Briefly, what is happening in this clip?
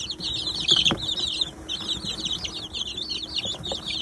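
A brood of 19-day-old chicks peeping without a break, many short high cheeps overlapping. A faint steady hum lies underneath.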